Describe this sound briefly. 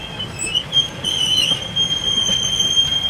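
Train wheels squealing against the rails as a line of passenger coaches rolls past: a high, steady squeal that keeps breaking off and returning.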